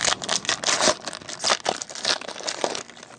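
Foil wrapper of a 2012 Certified football card pack crinkling and tearing as it is ripped open by hand: a dense run of crackles that dies away near the end.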